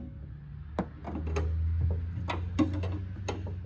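Pry bar levering a lower control arm against its torn rubber bushing, with about half a dozen irregular metallic clicks and knocks over a low steady hum. The arm moving this freely is the sign of a badly torn control arm bushing.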